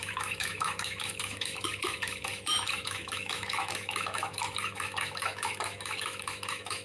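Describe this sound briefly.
Raw eggs being beaten in a ceramic bowl with a metal utensil: rapid, steady clicking of the utensil against the bowl.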